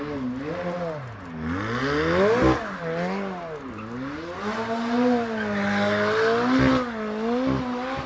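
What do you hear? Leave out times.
McLaren 720S's twin-turbo V8 revving up and down over and over as the car spins donuts, with the rear tyres squealing.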